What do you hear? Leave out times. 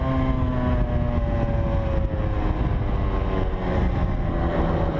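Dirt bike engine heard from the rider's helmet, revving up and down over and over as he accelerates and backs off.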